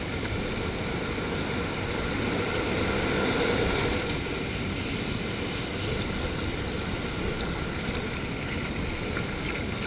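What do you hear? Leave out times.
Small waves breaking and washing over flat reef rock at the shoreline.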